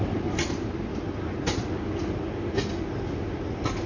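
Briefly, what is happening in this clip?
West Midlands Railway Class 323 electric multiple unit approaching along the line and running in beside the platform.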